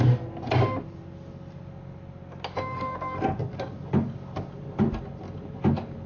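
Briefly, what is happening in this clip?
BP1530L embroidery machine: a few clicks and taps while the thread is set at the needle.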